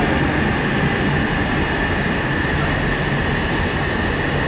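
Container freight train's flat wagons rolling steadily past: a continuous rumble of wheels on rail with a steady high-pitched ring above it.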